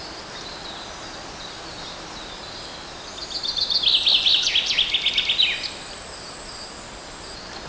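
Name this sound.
songbird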